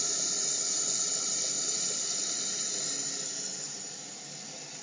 berlin - koepenick water
water, running, refilling